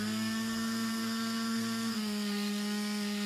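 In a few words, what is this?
chainsaw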